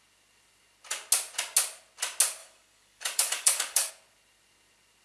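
An electric airsoft rifle (AEG) clicking dry as its trigger is worked over and over, in two quick runs of about six sharp clicks each, without firing. The rifle is dead on a 7.4 V LiPo battery, and the fault is not the battery.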